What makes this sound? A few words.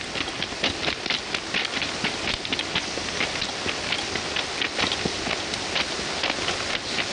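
footsteps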